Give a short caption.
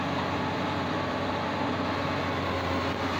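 Komatsu PC200 hydraulic excavator's six-cylinder diesel engine running under load while the machine swings and dumps rock.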